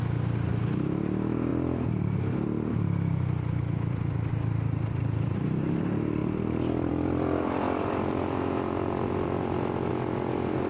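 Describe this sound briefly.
Honda Forza 300 scooter's single-cylinder engine and exhaust heard from the rider's seat while cruising, a steady engine note.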